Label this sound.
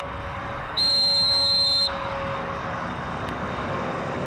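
whistle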